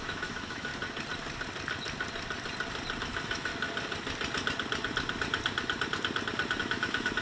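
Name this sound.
tractor engine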